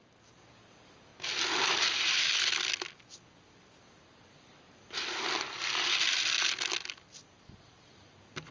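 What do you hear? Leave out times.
Dried corn kernels rattling in a bucket.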